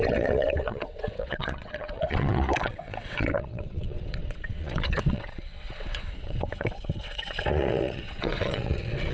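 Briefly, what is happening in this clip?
Water gurgling and sloshing around an underwater action camera, with a deep rumble and frequent irregular knocks and surges as the camera is moved through the water.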